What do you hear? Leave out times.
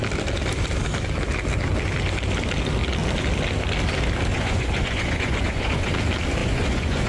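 Steady, loud rumble of road traffic and vehicle engines, heaviest in the low end, with no let-up.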